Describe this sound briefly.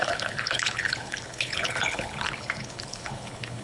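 Juice poured from a carton over ice cubes in a glass.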